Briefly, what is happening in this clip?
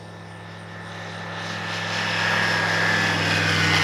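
Texas Aircraft Colt light-sport airplane taking off at full power, its Continental engine and propeller running steadily.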